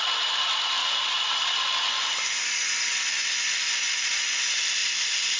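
Bridgeport milling machine running steadily, its end mill side-cutting the edge of a 7075 aluminum plate: an even whir and hiss with faint high tones.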